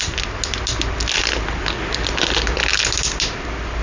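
Clear plastic wrapper crinkling as fingers squeeze a packaged foam squishy toy through it, in a few short spells of crackling with quieter pauses between, dying down near the end.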